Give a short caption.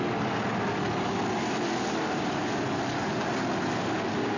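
Several dirt-track race cars' engines running on the oval, a loud steady drone without breaks.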